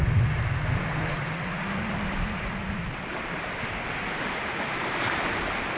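Sea waves and wind buffeting the microphone, with a low rumble that rises slightly and fades out about two and a half seconds in.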